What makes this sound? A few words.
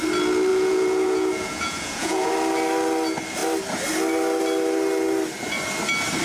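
steam whistle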